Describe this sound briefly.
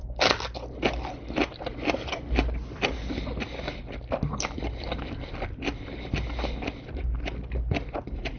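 Close-miked chewing and crunching of food, including a raw green chili pepper, with many wet mouth clicks.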